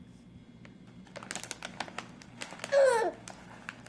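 A baby's crinkly foil snack pouch rustling and crackling in her hands, then about three seconds in a short babbling vocal from the baby that falls in pitch, the loudest sound.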